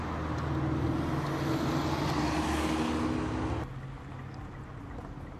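A motor vehicle's engine running close by, with road noise swelling toward the middle; it cuts off abruptly at about four seconds, leaving a quieter steady street hum.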